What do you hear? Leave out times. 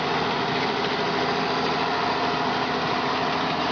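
Ford Super Six tractor's six-cylinder diesel engine running steadily as it pulls a hay rake.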